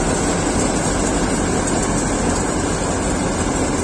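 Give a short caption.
Kartar 4000 combine harvester running steadily while it cuts and threshes paddy: an even, unbroken engine and machinery noise.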